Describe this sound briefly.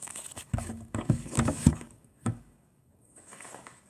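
Handling noise on the recording device's microphone as it is moved and adjusted.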